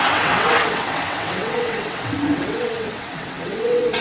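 Red sorrel leaves sizzling softly as a steel spoon stirs them in a kadai; the hiss fades after about a second. A faint low hoot repeats about every second underneath, and a brief loud clatter comes near the end.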